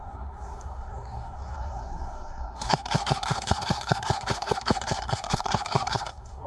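Airsoft gun firing one long rapid burst, about seven sharp cracks a second for about three seconds. It starts about three seconds in and stops abruptly.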